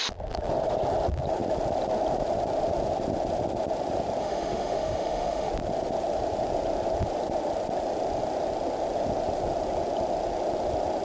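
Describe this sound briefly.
River current heard underwater: a steady, muffled rush of flowing water with a few clicks and knocks.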